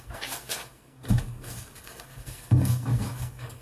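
Paper sheets rustling and flapping as they are handled and turned over, with two louder bumps, about a second in and near three seconds in.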